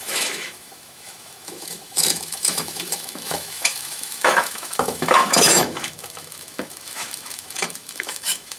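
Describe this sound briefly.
A red-hot steel vise jaw, at about 1650 degrees, being set into a thin metal tray and covered with Kasenit case-hardening powder. Sharp metal clinks, knocks and scrapes come at irregular intervals over a faint, steady sizzle as the compound lands on the hot steel.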